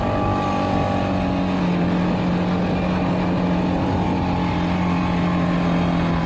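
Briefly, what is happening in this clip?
ATV engine running steadily as the quad rides along a dirt trail, its note shifting up and down a few times as the throttle changes.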